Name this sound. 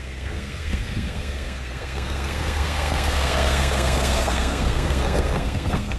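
off-road vehicle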